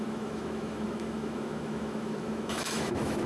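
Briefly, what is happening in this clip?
Hands handling a mirrorless camera body.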